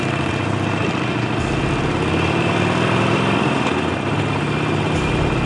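Motorcycle engine running, its pitch shifting up and down in steps a few times.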